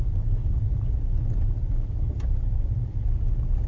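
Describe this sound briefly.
Car driving along an unpaved gravel road: a steady low rumble of engine and tyres on the loose surface, with a few faint ticks.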